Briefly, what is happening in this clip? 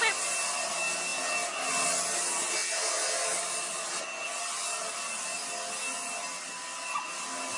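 Floor sander running steadily with a high whine, sanding the finish off a prefinished hardwood floor.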